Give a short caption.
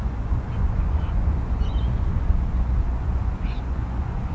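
Wind buffeting the microphone as a steady low rumble.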